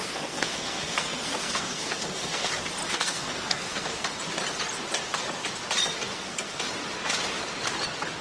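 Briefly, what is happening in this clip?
Open excursion cars and a wooden caboose rolling past on the rails, a steady rumble with wheel clicks. After a break.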